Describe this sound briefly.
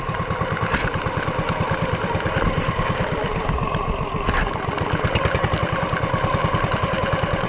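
Small engine of a motorized outrigger fishing boat running steadily under way, with water rushing and splashing along the hull.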